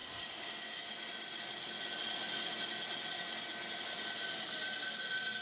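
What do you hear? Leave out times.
Simpson washing-machine three-phase motor running on a variable frequency drive.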